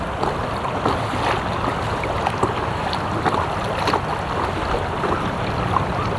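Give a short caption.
Steady river water lapping and rippling against the hull of an inflatable stand-up paddleboard, with scattered small splashes and taps from the paddle and the moving water.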